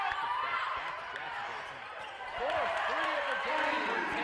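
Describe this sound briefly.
Basketball game sounds in an arena: a ball bouncing on the hardwood court among voices in the hall.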